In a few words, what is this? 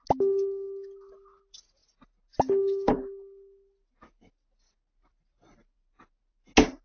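dart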